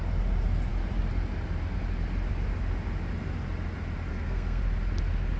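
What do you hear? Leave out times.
2023 Corvette convertible's V8 idling: a steady low rumble with no revving.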